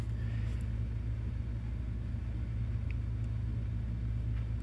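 Steady low hum, with a faint tick about three seconds in.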